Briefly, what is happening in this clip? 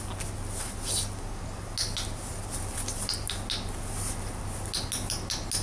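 A run of short, sharp clicks in four small clusters.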